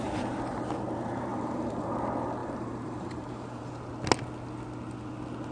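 Distant road traffic, a steady low rumble, with one sharp click a little over three and a half seconds in.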